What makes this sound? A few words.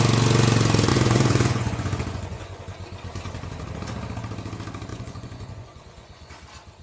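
motorcycle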